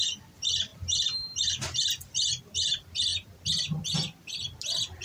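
A small bird chirping over and over, short high chirps at about three a second, kept up evenly throughout.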